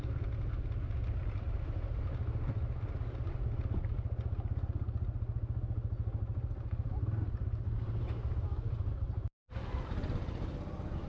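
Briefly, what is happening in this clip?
TVS Apache 160 motorcycle running at low speed over a dirt track, a steady low rumble.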